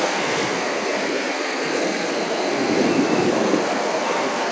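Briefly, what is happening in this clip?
Ocean surf breaking and washing up the beach in a continuous hiss.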